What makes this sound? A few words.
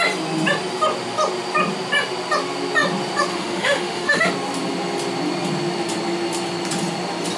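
animal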